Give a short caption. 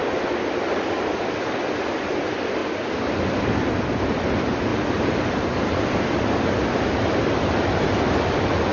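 Ocean surf.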